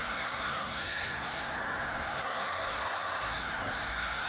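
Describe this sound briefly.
A small electric motor buzzing steadily.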